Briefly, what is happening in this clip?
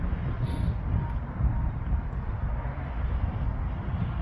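Hands working at a plastic outdoor electrical box.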